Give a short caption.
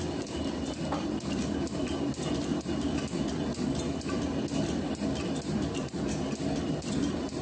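Metal planer cutting a steel plate: steady mechanical running of the machine with a constant clatter of small clicks.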